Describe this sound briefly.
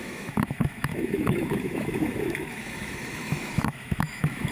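Scuba regulator breathing underwater.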